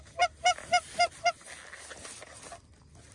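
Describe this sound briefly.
Goose honks in quick, evenly spaced runs.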